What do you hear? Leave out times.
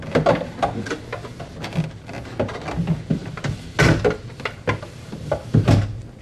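GE refrigerator's plastic freezer air duct being worked loose and pulled out: faint plastic scraping and rattling.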